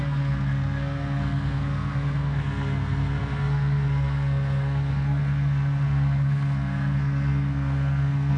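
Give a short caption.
New Holland FR650 forage harvester chopping grass under steady load, a loud, even engine drone, with the Massey Ferguson tractor pulling the trailer alongside.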